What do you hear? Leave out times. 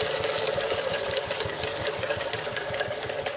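Wolseley WD2 stationary engine running steadily, belt-driving a Stuart Turner water pump that is knocking from a failed big end bearing, with water splashing from the pump outlet.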